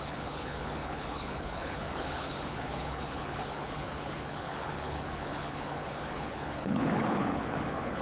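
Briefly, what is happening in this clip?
Steady background hiss.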